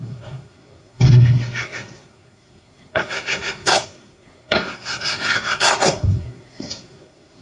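A knife cutting through yeast dough and scraping along a marble countertop: three rasping strokes, the first starting with a knock on the stone about half a second in, the last and longest lasting over a second.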